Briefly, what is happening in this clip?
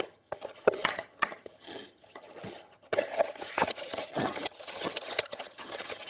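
Crinkling and tearing of packaging as a Panini Certified hockey card box is opened and its foil card packs are handled.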